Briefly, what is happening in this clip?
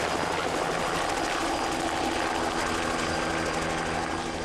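Bell crop-dusting helicopter flying close by, its rotor and engine running loudly.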